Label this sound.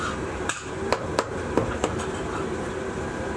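hand tool tapping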